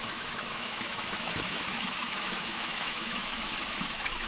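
Small stream running steadily over rocks, a continuous trickling and splashing of water.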